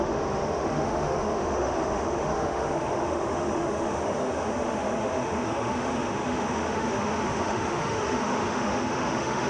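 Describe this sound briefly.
Steady cockpit noise inside an F-16 fighter in aerobatic flight: the F100 turbofan running and air rushing over the canopy.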